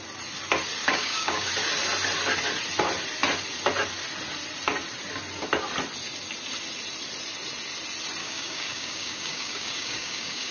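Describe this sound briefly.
Ginger-garlic paste sizzling in hot ghee in a metal pan for a tadka, a steady frying hiss.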